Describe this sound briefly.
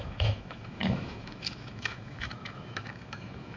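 Scattered small clicks, taps and scrapes of fingers handling a small GIC 16mm film camera's metal body, film spool and cover.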